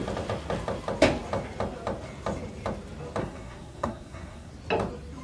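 A run of sharp metallic clicks at a two-post car lift as it is worked, irregular at about two or three a second. A louder click comes about a second in and another about four and a half seconds in, then they die away.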